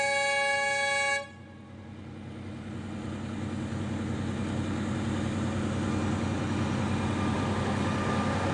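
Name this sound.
train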